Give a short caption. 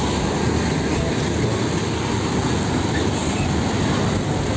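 Road traffic: a Mitsubishi Fuso crane truck driving past with motorcycles around it, a steady, loud rush of engine and road noise.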